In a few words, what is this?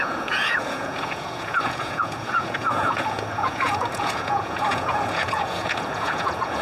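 chicken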